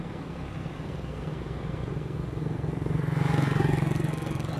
Gengsheng Rd., Yuli Township - In the railway level crossing
In the railway level crossing, Train traveling through
Zoom H2n MS +XY